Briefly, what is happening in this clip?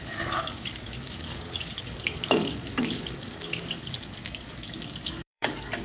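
Kitchen work.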